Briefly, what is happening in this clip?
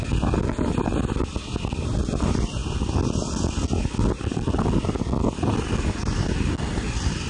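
Horizontal trolley band sawmill running steadily, its band blade sawing lengthwise through a log.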